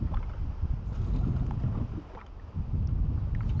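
Wind buffeting the microphone in an open boat on choppy water: a steady low rumble that eases briefly a little past halfway.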